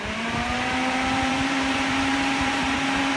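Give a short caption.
Electric radiator cooling fan (thermo fan) switched on and spinning up.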